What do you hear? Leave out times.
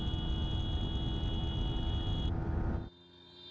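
Yamaha R15 V4's single-cylinder engine running steadily at speed from the rider's seat, under heavy wind rush on the microphone.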